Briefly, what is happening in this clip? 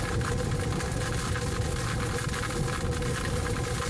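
Steady storm wind and rain noise heard from inside a vehicle, a deep rumble under a broad hiss, with a steady hum running through it.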